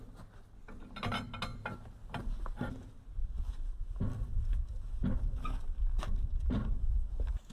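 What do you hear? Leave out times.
Irregular metallic clinks and knocks of a long wrench and socket working a seized precombustion chamber back and forth in the threads of a Caterpillar D2 diesel cylinder head.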